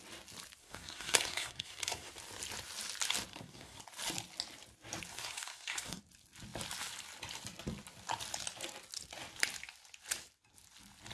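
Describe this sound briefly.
Polystyrene foam bead bricks crunching and crackling as hands press and knead them into slime.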